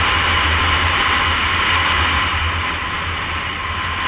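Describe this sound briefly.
Wind rushing and buffeting over the microphone of a Honda CBR250R motorcycle at road speed, a dense roar with a low flutter, with the bike's running and road noise underneath.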